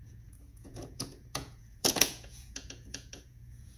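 Plastic clicks and snaps as ink cartridges are pressed and clicked into the print-head carriage of an Epson XP-446 inkjet printer. The clicks come in short clusters, with the loudest snap about two seconds in.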